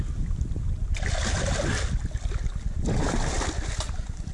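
Hooked snapper thrashing and splashing at the water's surface as it is drawn in against the rocks, in two loud bursts of splashing about a second in and again around three seconds, over a low rumble of wind on the microphone.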